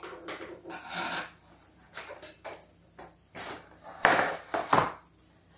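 Cardboard toy packaging being handled and worked open, with short scraping and rubbing sounds, then scissors cutting at it, with two louder sharp sounds about four and five seconds in.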